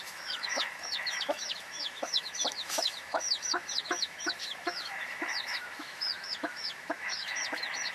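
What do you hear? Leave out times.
Young chicks peeping rapidly and almost without pause, short high falling peeps, while the brooding white Leghorn hen gives a few low soft clucks. Scattered light taps run through it.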